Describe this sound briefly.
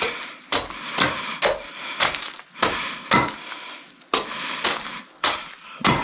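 A large knife chopping a pumpkin into chunks, its blade striking through the flesh onto a stone slab beneath.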